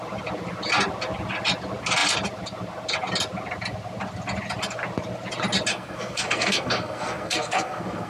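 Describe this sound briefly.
Small irregular clicks and scratches of hands twisting a wire end and handling the wiring inside an opened microwave's metal chassis, over a steady low hum.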